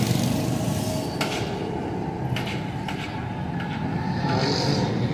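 Busy street ambience: a steady low traffic rumble, broken by a few sharp knocks and clicks.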